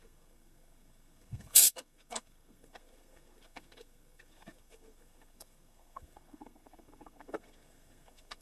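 Scattered light metallic clicks and clinks of hand-tapping tools, a tap and T-handle tap wrench, being handled at a drill-press vise. One sharp clack about one and a half seconds in is the loudest sound.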